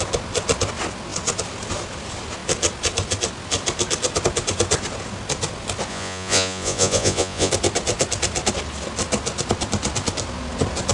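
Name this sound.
felting needle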